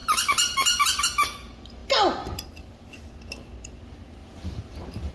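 Squeaky dog toy squeezed in a quick run of short, high squeaks, about six a second, for the first second and a half, followed about two seconds in by one longer squeak sliding down in pitch.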